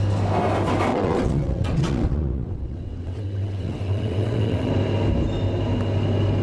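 Traction elevator getting under way and travelling up or down its shaft. A rush of noise with a clack about two seconds in is followed by a steady hum and a faint high whine from the drive as the car moves.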